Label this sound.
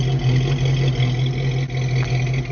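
truck engine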